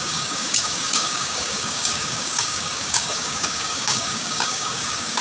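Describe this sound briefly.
Machete chopping, a series of about twenty sharp, short knocks at irregular intervals, some in quick pairs, over a steady hiss.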